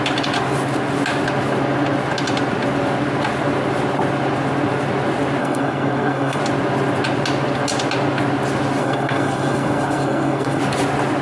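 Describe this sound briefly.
Small, irregular clicks and taps as a selector shaft seal and its installer tool are handled and pressed into a GM 5L40E automatic transmission case, over a steady low hum.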